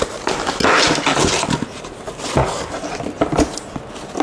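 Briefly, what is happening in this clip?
A cardboard product box being opened by hand and its inner packing slid out: irregular scraping and rustling of cardboard, with a few sharp knocks and clicks.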